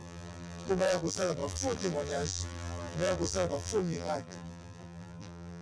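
A man talking, over a low steady rumble of passing road traffic.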